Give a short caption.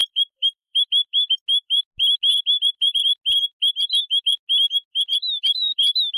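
A flock of white-headed munias (emprit kaji) chattering.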